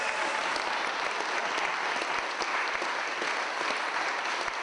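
A large crowd of guests applauding, with many hands clapping steadily together.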